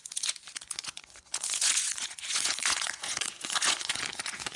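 Foil wrapper of a Pokémon trading card booster pack crinkling as it is torn open by hand and the cards pulled out, with a dense crackle through the middle seconds.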